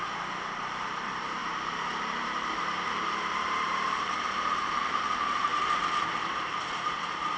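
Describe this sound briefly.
Go-kart engine running continuously.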